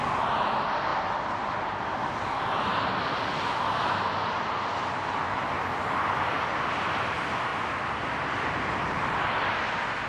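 Motorway traffic passing at speed: a steady rush of tyre and engine noise that swells and fades every few seconds as vehicles go by.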